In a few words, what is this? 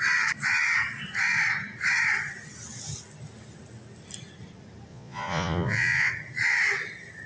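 bird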